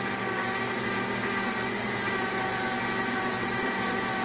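Blendtec blender motor running steadily at speed, giving an even motor whine with no change in loudness.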